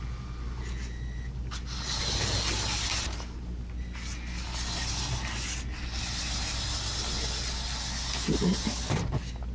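LEGO Technic 8081 B-model car's Power Functions motors and gear train whirring with a high, hissy sound in two runs as the car drives across the floor, the first starting about one and a half seconds in. Near the end come a few clicks and one sharp knock.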